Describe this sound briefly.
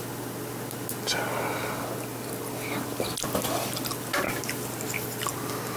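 A cooked whiteleg shrimp's shell being peeled off by hand: a few soft crackles and snaps.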